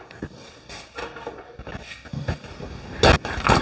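Scattered light knocks and clicks, then footsteps on a hard floor beginning near the end with two heavy steps.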